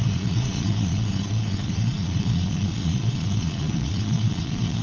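Oxygen-and-gas jeweler's torch turned up to a large flame, burning with a steady low rushing sound and a faint hiss as it heats a brass bracelet to hard-solder temperature.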